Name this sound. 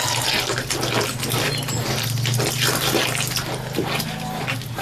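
pouring liquid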